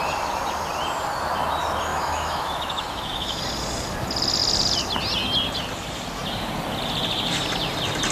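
Outdoor ambience of songbirds chirping and trilling over a steady background hiss, with the loudest bird phrase a little before the middle.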